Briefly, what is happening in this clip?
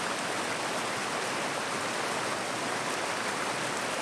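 Brook water running over riffles and rocks: a steady, even rush.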